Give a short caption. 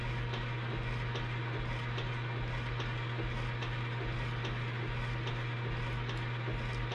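Metal-cutting machine tool running steadily while it machines metal: a strong constant low hum with a quick, regular ticking over it.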